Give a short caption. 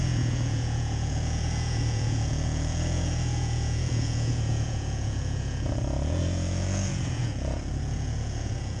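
Quad bike (ATV) engine running steadily under way on a dirt track.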